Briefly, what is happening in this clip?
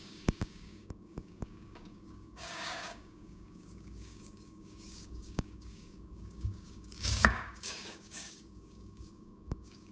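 An onion handled, trimmed and peeled on a wooden chopping board: scattered sharp knocks on the board and papery rubbing of the skin.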